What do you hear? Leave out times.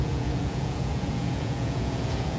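Cabin sound of a 2012 30 ft Gillig Advantage low-floor transit bus under way: steady engine drone with road and running noise.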